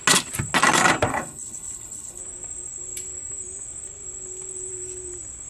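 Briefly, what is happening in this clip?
Insects chirring in a steady high-pitched drone.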